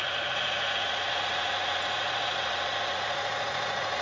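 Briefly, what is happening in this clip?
Timken-type friction tester running steadily, its motor spinning the steel ring against the test block in oil dosed with IF-WS2 nano additive, under low friction. A steady hum with a higher whine that starts abruptly and holds an even level.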